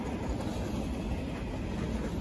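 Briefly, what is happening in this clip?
Freight cars rolling past close by: a steady rumble of steel wheels on rail, with the clickety-clack of wheelsets passing over the track.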